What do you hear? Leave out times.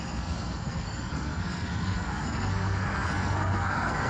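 Motor vehicle running with road noise.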